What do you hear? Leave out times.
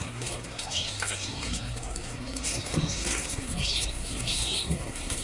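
Chicken wings deep-frying in hot oil in a wok: a steady sizzle with many small crackling pops scattered through it. This is the frying sound the cook listens for as the sign that the wings' first fry is done.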